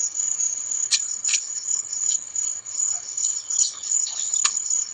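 An insect chirring steadily in a high, thin trill made of rapid even pulses, with a few faint clicks and a brief low sound at the very start.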